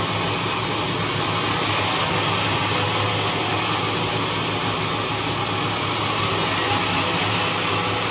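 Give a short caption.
Large vertical band resaw running steadily, its blade cutting lengthwise through a thick trembesi (rain tree) slab. A continuous, even whir and hiss with no breaks.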